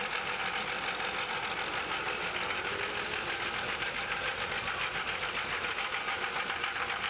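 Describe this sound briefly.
A small park-railway locomotive built to look like the Adler pulling its train of open carriages past at close range: a steady, fast mechanical knocking from the engine and running gear, with the carriage wheels rolling on the rails as the cars go by.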